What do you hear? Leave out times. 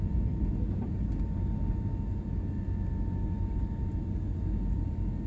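Jet airliner's turbofan engines at takeoff thrust, heard inside the cabin over the wing as the plane lifts off and climbs.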